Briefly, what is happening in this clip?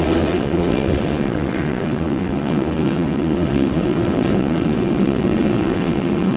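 Freight train of open wagons rolling past close by.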